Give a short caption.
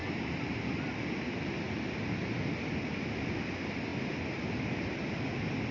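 Muddy river water pouring over a low concrete weir and churning through the rapids below it: a steady, unbroken rush of white water.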